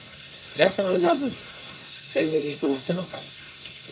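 Crickets chirping steadily in the background, with people talking in two short spells over them.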